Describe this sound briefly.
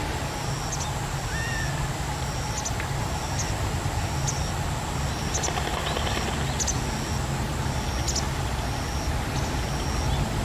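Steady low rumble of distant road traffic.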